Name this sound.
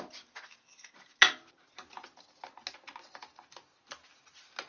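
drill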